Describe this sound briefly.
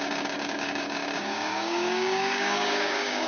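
Two V8 race cars, one a Mustang GT with the 4.6-litre three-valve V8, launching at full throttle.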